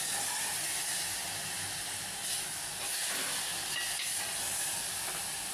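Chopped vegetables sizzling in oil in a saucepan while a metal spoon stirs them, scraping and knocking against the pan several times.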